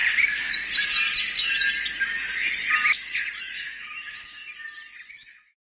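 Several birds chirping and singing at once, one repeating a quick string of high notes, fading out about five seconds in.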